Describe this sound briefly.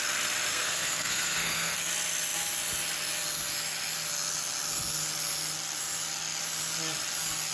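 Hand-held rotary power tool with an abrasive disc scuffing the metal headlight header bar, roughening the bonding surface for epoxy adhesive. The motor starts suddenly and rises quickly to a steady whine, with the scratchy rasp of the disc on metal over it.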